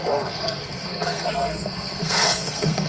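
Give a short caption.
Film soundtrack heard through a TV speaker and picked up by a phone: faint voices and street ambience.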